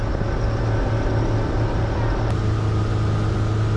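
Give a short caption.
Bass boat's outboard motor running at speed, loud and steady with a rushing hiss.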